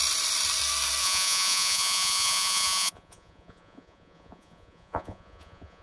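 Cordless electric screwdriver running for about three seconds as it drives a screw into the RC truck's front diff housing, a steady high whir that cuts off suddenly. A single sharp click follows a couple of seconds later.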